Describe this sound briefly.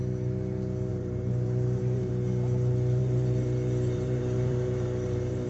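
Motorboat engine running steadily at cruising speed, a constant low drone.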